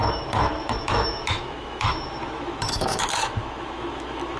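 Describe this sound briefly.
Hammer tapping a flat tool into the seam of the plastic case of an Amped Outdoors 12Ah lithium battery to crack it open.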